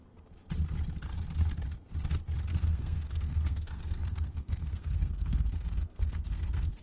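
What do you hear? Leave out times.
Fast typing on a computer keyboard: a rapid, continuous run of keystrokes, each with a deep thud under the click, broken by a few brief pauses.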